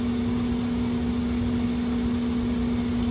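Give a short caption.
Steady electric motor hum from a running fan: one constant low tone over an even hiss.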